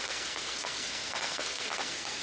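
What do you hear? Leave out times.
Rain pattering on a tent canopy: a steady hiss dotted with sharp individual drop ticks.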